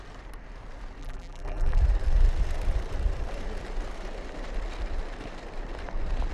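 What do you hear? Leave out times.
Wind buffeting the microphone, over the rattle and crunch of a remote-controlled, electric-motored LEGO Technic tracked tractor's plastic tracks running over loose stones.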